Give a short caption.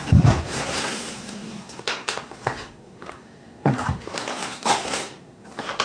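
Plastic bags and food packaging rustling and crinkling as groceries are unpacked by hand, with irregular knocks and thuds of packages being set down on a table. A faint steady low hum runs underneath.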